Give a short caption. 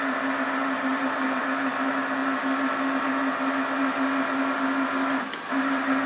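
Deckel Maho DMU 35M 5-axis CNC machining centre running.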